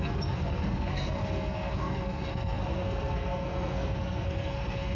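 Zoo miniature train running: a steady low rumble from its engine and running gear, with a faint steady whine above it.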